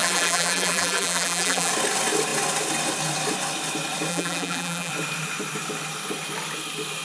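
Watery filtrate running in a steady stream from a Büchner funnel's stem into a glass filter flask and splashing into the liquid below, growing slightly quieter over the seconds.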